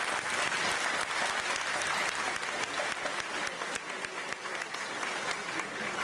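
Spectators applauding: many hands clapping in a dense, steady patter.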